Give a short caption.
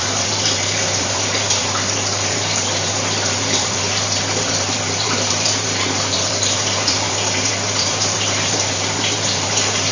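Aquarium water circulation: a steady rush of running, splashing water with a constant low hum underneath, from the tank's filter or pump.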